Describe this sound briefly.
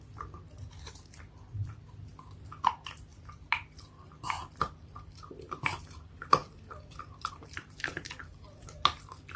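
Shiba Inu gnawing on a dog chew.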